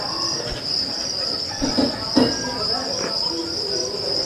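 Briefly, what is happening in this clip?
Insects trilling steadily in the background: one continuous high-pitched note with an even, fast pulse.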